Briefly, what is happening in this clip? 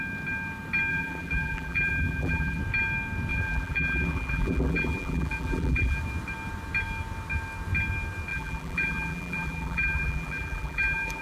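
Railway level-crossing warning bell ringing in a steady, regular repeated ding while the crossing is activated ahead of an approaching train.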